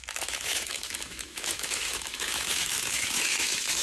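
Strips of small clear plastic zip bags of diamond painting drills crinkling and rustling as they are handled and lifted.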